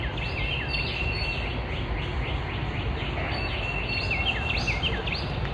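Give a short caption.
Wild songbirds singing, one repeating a phrase over and over.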